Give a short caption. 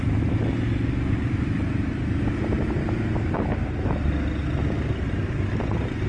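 Quad bike (ATV) engines running at low speed in a convoy, a steady low engine drone close to the microphone.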